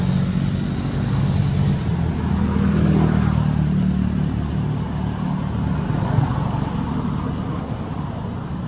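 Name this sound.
vehicle engine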